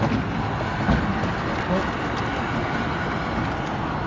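Steady outdoor background noise with a few short, indistinct voices of people nearby.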